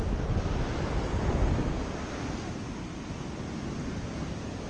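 Surf breaking and washing up a sandy beach, with wind buffeting the microphone in a steady low rumble.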